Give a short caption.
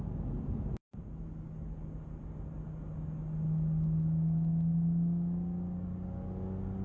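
BMW M2's turbocharged straight-six heard from inside the cabin, accelerating hard: the engine note climbs in pitch, drops at an upshift and climbs again.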